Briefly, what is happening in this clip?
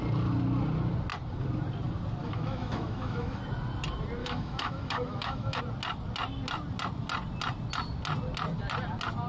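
Metal spatula chopping chicken on a flat iron griddle.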